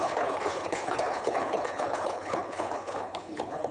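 Congregation applauding, with many distinct individual hand claps in an irregular patter.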